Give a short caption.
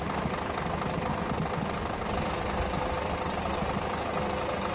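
Heavy diesel engine of a truck-mounted crane idling steadily.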